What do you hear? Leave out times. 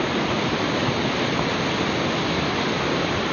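Mountain stream rushing over rocks, a steady rush of white water with no change throughout.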